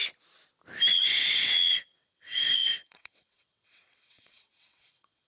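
Three loud, shrill, breathy squeals: a short one, then a longer one of about a second, then another short one. After that come faint rustles of the handheld recorder being handled.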